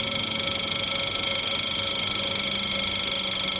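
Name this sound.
level crossing bell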